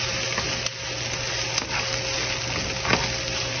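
Sliced onions sizzling in oil in a nonstick skillet, a steady frying hiss as they are sautéed toward caramelization. A spoon stirs them, with a few light clicks against the pan.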